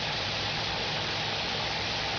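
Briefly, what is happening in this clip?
Two nitromethane-burning Top Fuel dragsters' supercharged 500-cubic-inch Hemi engines running on the starting line, loud and unbroken.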